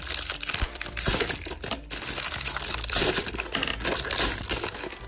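Black plastic-wrapped Beyblade booster packets tipped out of a cardboard box onto a wooden table. The wrappers crinkle and rustle, and the hard plastic parts inside give several sharp clicks and clinks.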